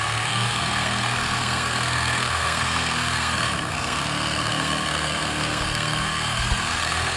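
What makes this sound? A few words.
electric knife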